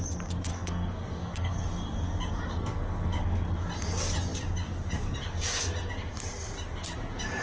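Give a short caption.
Steady low hum inside a moving Emirates cable car gondola as it runs along the cable.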